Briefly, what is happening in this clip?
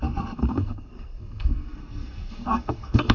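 Irregular knocks, bumps and rubbing of a camera being handled and moved about.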